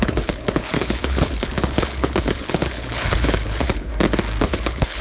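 Aerial fireworks bursting in quick succession: a dense run of sharp bangs and crackles over deep booms.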